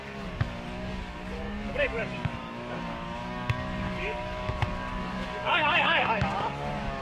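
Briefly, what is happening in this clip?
An engine runs throughout.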